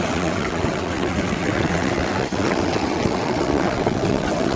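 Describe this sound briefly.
Sherp all-terrain vehicle's diesel engine running steadily under load while driving off-road, with wind noise on the microphone.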